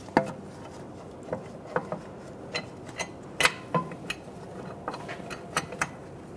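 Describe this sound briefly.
Small metallic clicks and taps as the bolts of a Mercedes-Benz E350's rear brake caliper bracket are threaded in by hand.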